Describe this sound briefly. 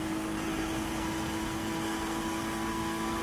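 In-car sound of a race prototype's engine at full throttle down a straight.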